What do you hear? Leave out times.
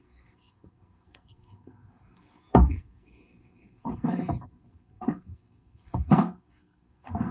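Spatula scraping and knocking against a glass measuring cup and jar while the last of a cream is scraped out.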